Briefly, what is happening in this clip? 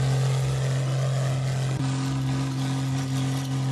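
Tractor engine running steadily with a constant low hum.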